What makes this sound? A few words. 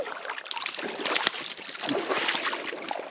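water splashing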